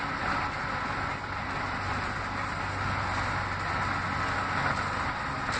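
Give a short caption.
Inside an Orion VII CNG city bus under way: the steady drone of its natural-gas engine and road noise, with a faint whine that drifts slightly in pitch.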